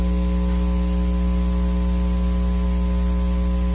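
Steady electrical mains hum, an even buzz with no other sound on top.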